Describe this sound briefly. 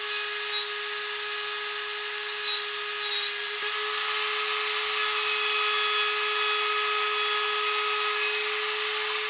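Electric router mounted in a bench-top router table running with a steady high whine, cutting a channel along a thin strip of wood fed against the fence.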